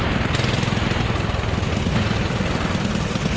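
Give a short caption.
Go-kart engine heard close up from on board.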